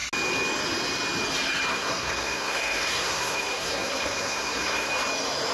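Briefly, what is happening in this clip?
Handheld angle grinder running with a steady whine.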